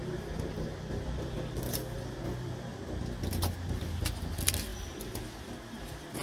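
A low steady hum that fades out early, then a handful of sharp, crisp clicks and crackles spaced irregularly, the loudest about four and a half seconds in.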